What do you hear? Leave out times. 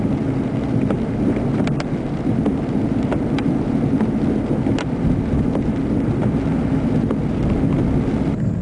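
A steady low rumble under a haze of faint crackling ticks.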